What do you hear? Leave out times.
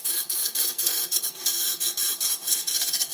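A turning tool cuts into a large wooden blank spinning on a belt-driven wood lathe: a loud, scraping hiss of shavings tearing off, broken by rapid brief gaps, over a steady hum.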